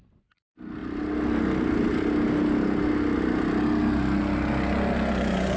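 Small outboard motor of an outrigger fishing boat running steadily under way, with rushing water and wind behind it. It cuts in abruptly about half a second in, after a moment of silence.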